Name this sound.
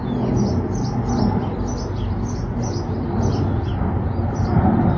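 turboprop airliner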